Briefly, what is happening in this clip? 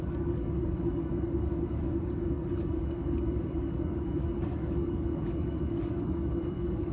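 Boeing 737-800 cabin noise: the CFM56 engines give a loud, steady low rumble with several steady whining tones above it.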